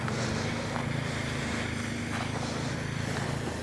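Steady low engine hum from a side-by-side utility vehicle running in the field, with a few faint clicks over it.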